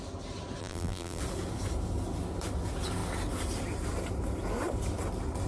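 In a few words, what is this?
zipper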